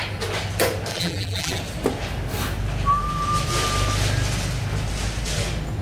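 Xiangqi pieces clicking on a wooden board as a move is played: a few light clicks, then one sharp clack about one and a half seconds in as the piece is set down. A faint whistle-like tone follows for about a second near the middle.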